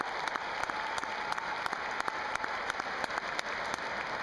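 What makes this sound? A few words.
applause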